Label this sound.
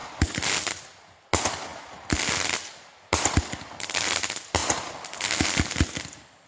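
fireworks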